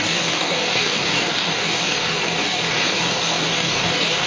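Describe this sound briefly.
Sawmill band saw cutting lengthwise through a mahogany log: a steady hiss of the blade in the wood over the machine's constant hum.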